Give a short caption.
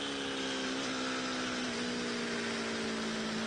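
Onboard sound of an Aprilia RSV4 Factory's V4 engine at speed on track.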